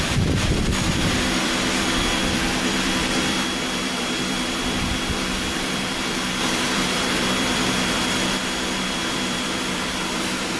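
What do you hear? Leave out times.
Steady whir of a running exhaust blower, with a low hum and a faint high whine.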